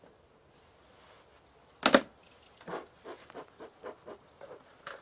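A bee smoker's hinged metal lid snapping shut with one loud clack. Then its bellows are pumped in a run of short puffs, about three a second, blowing out smoke.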